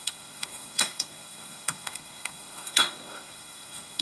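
Plastic Lego bricks clicking as they are handled and pressed together. There are two sharp clicks about two seconds apart, with lighter ticks between them.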